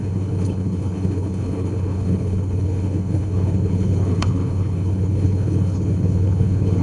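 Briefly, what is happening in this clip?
Vehicle engine idling steadily, a low even hum, with three faint clicks spread through it.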